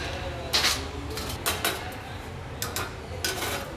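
Metal plates clinking and scraping against a skimmer and against each other as they are lifted off a bed of steamed pilaf rice in a large kazan, with several sharp clinks a second or so apart over a low steady hum.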